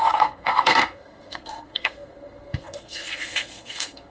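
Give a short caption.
Small desk-handling sounds of paper and tools on a cutting mat.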